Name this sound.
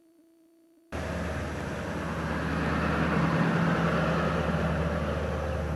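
ambient noise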